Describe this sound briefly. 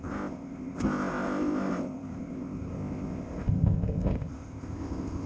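250 cc four-stroke single-cylinder motocross bike engine running under way off-road.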